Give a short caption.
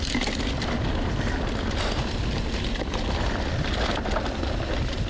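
Wind buffeting the camera microphone while a mountain bike rides down a dirt trail, with steady tyre and rolling noise and scattered knocks from the bike over rough ground.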